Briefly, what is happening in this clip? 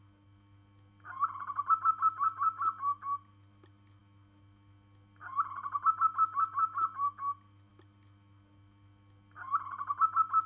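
Zebra dove (perkutut) singing its cooing call.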